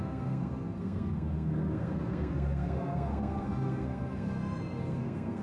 berlin, john-foster-dulles-allee: haus der kulturen der welt - the city, the country & me: lobby of house of the cultures of the world
lobby during a concert of giant sand at wassermusik festival
the city, the country & me: august 5, 2011
Berlin, Germany, 5 August 2011, 21:02